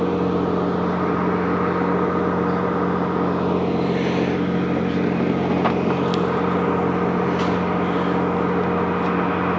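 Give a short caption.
TriMet WES Stadler GTW diesel railcar standing at a platform, its diesel engine idling with a steady, even hum, with a few faint clicks.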